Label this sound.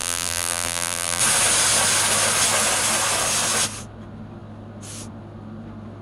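plasma cutter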